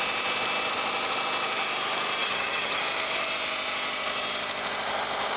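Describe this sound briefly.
Subaru EJ25 2.5-litre flat-four (boxer) engine idling steadily, heard over the open engine bay.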